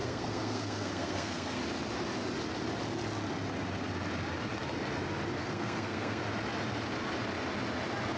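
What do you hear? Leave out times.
A field of about 25 dirt-track race cars running together in a pack, making a loud, continuous engine drone.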